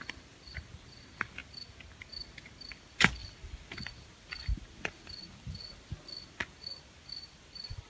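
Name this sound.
cricket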